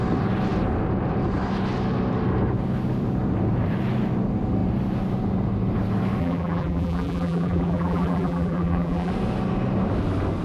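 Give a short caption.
Outboard motor of a small boat running steadily at speed, with wind on the microphone.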